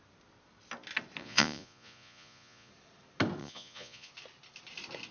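Metal clinks and knocks of a quick-change tool holder being set on a metal lathe's tool post and clamped down: a few light clicks about half a second in, one sharper knock a little past halfway, then softer clicks.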